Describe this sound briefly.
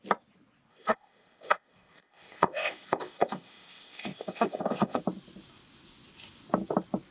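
Pumpkin slices sizzling as they fry in oil in a metal pan over a wood fire.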